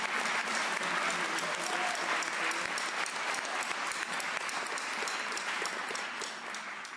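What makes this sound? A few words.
applause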